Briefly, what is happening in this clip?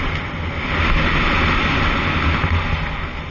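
Wind rushing over the microphone of a mountain bike's action camera, with tyres rolling on a dirt track, as the bike rides downhill over jumps.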